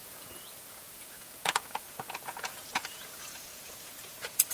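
Spoons clicking and scraping in freeze-dried meal pouches as two people eat: a few scattered light clicks, with a cluster of sharper ticks near the end.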